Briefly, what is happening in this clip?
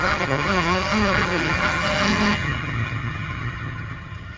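125cc Husqvarna motocross bike's engine revving hard and falling off again and again as the rider shifts gears and rolls the throttle on and off, with a rush of wind noise underneath.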